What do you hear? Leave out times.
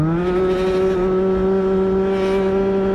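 Rotax Max 125 cc single-cylinder two-stroke kart engine at full throttle.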